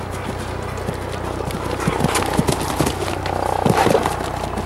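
Horse's hooves drumming on turf at a canter, growing louder as it approaches a show jump, with two heavy thuds just after three and a half seconds in as it lands over the fence.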